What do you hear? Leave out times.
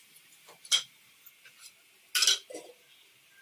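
A few sharp clicks and clinks over a faint steady hiss.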